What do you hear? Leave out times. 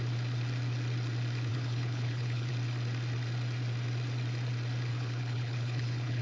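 South Bend 9 lathe running steadily, spinning a 3/16-inch end mill while the milling attachment feeds the part to cut a keyway. It makes a constant low hum with a steady higher tone above it, unchanging throughout.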